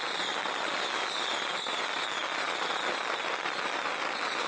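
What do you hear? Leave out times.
Strings of red paper firecrackers going off in a dense, continuous crackle of rapid bangs.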